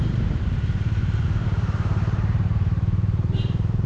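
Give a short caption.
Bajaj Dominar 400's single-cylinder engine running steadily at cruising speed, heard from the rider's seat.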